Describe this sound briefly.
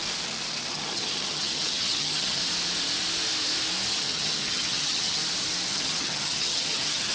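Several demolition derby pickup trucks' engines revving and running hard at once, their pitches rising and falling and overlapping, very loud throughout.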